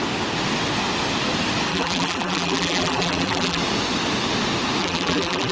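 Steady, even rushing noise with no distinct events or pitched sounds in it.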